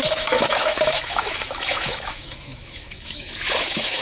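Water splashing in a shallow pond as a fish is grabbed by hand at the surface, with irregular splashes and slaps, stronger in the first second and again near the end.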